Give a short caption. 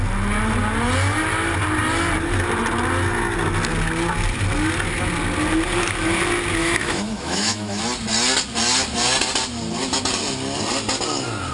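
Drift car engines revving hard, pitch rising and falling again and again as the throttle is worked through slides on a wet track.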